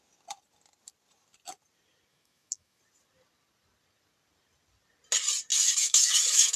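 A few light clicks of a spoon against a stainless steel mixing bowl, then, from about five seconds in, a metal utensil stirring briskly around the bowl with steady scraping and clinking, mixing tomato paste into a thin tomato sauce.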